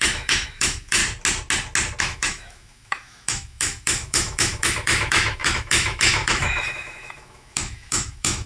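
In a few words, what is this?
hammer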